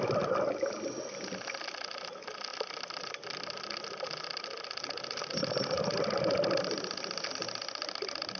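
Scuba diver breathing through a regulator underwater: two loud bursts of exhaled bubbles, at the start and about five and a half seconds in, with a steady fast-ticking hiss between and after them.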